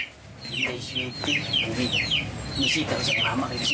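Chickens clucking: a run of short, falling calls repeated several times a second.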